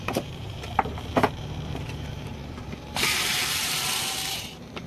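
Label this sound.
screwdriver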